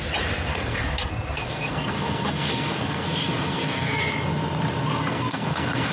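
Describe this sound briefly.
A flat steel blade scraped back and forth across the rim of a cast aluminium motorcycle wheel hub, metal rasping on metal in repeated strokes with a few sharp clicks. A steady low workshop hum runs underneath.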